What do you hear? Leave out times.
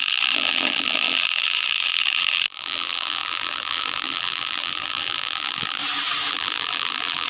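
Onions and tomatoes frying in oil in an aluminium kadai, a steady hissing sizzle.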